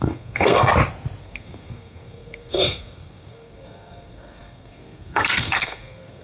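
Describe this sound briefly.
Makeup brushes and compacts clattering and rustling as someone rummages for a brush, in a few short knocks and rattles.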